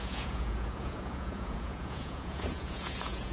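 Air hissing steadily out of a car tire through the puncture left by a nail just pulled from the tread, starting suddenly about two and a half seconds in.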